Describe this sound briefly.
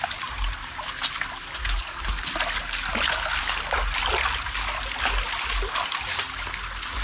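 Shallow creek water trickling and splashing, with scattered small splashes and squelches from bare feet wading through the water and mud. Gusts of wind rumble on the microphone.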